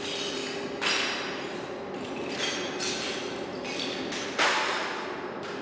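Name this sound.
metal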